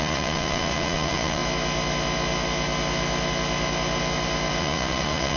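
Steady electrical mains hum with a long stack of overtones over a faint hiss, unchanging throughout.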